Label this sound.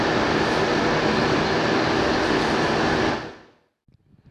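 fan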